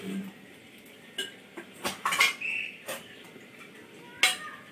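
A few scattered clinks of stainless-steel utensils and dishes knocking together, with a brief high-pitched squeak near the middle.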